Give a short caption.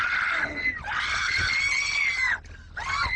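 Several people screaming in panic inside a car, their shrieks overlapping.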